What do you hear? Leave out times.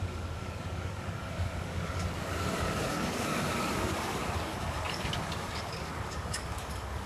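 Wind buffeting a phone microphone over a low rumble, with a few sharp thumps.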